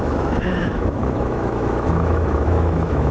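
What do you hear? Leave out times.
Motorcycle engine running as the bike rides along a gravel road.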